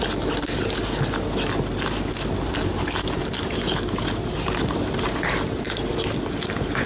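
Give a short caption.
West Highland White Terrier puppy licking and chewing food off a spoon: faint, irregular small smacking clicks.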